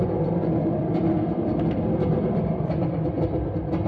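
Live electric guitars playing a loud, dense, sustained low drone.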